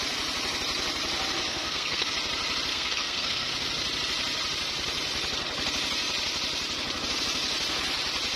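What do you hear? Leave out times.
Homemade circular saw rig running steadily while sawing teak or sengon wood.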